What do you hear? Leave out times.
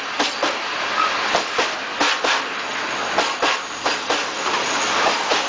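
Freight train of open gondola wagons rolling past close by: a steady rumble and rattle, with the wheels clickety-clacking over the rail joints in repeated clusters of knocks.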